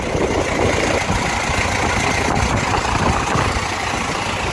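John Deere utility tractor's diesel engine idling steadily, with a few short knocks about halfway through.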